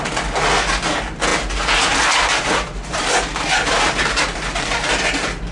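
Gray 260 latex modelling balloons squeaking and rubbing against each other as they are twisted and squeezed into loop twists for the shark's back fin, in a run of short irregular bursts.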